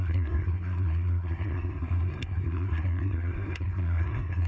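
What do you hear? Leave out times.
Steady, loud low rumble of wind and road vibration picked up by a seat-post-mounted camera on a moving bicycle, with occasional faint clicks.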